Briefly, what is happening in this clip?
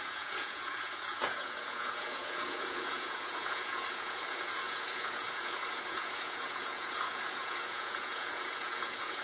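Consul Maré 7.5 kg top-loading washing machine in its spin cycle, the drum spinning fast and running steadily.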